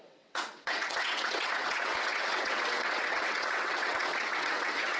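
Audience applauding: the clapping breaks out about a second in and keeps going.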